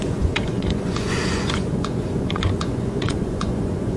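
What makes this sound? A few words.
computer keyboard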